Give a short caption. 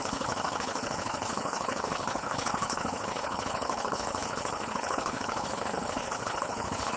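Graham Industries VR1A double-acting model steam engine running steadily on live steam, turned down to a slow speed, with a fast even beat of exhaust and working parts.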